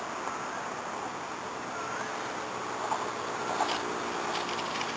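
Wind noise on the microphone, with the faint hum of a radio-controlled model plane's motor coming in about two seconds in, and a few sharp clicks near the end.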